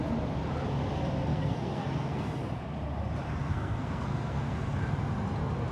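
Steady outdoor street ambience: a low, even rumble of road traffic with no distinct events.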